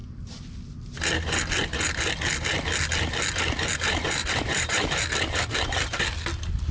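Rapid, rasping scraping and rubbing close up, as hands work among brushy branches and chain-link fence wire. It starts about a second in and goes on for several seconds as a dense run of quick strokes.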